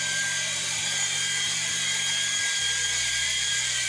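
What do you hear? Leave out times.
Small electric motors and spinning rotor blades of a toy 3.5-channel RC helicopter in hovering flight, a steady high whine.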